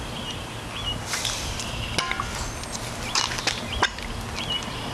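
A crow cawing a few harsh times in the background, with a couple of sharp metallic clicks as parts on a Turbo 400 transmission's valve body are handled.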